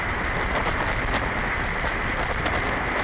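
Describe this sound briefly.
Steady wind rush over the microphone of a Honda sportbike ridden at road speed, with the engine running underneath.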